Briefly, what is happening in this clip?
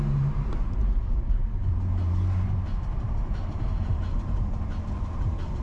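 Car engines and exhausts heard from inside the cabin of a BMW E46 325i while following a loud Audi S3: steady engine and road noise.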